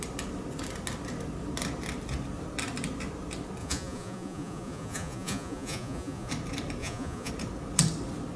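Cutter knife blade scoring along a line in a thin wooden board, faint short scratching strokes drawn one after another to cut the board through, with one sharper click about eight seconds in.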